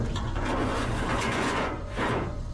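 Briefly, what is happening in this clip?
A vehicle engine idling steadily.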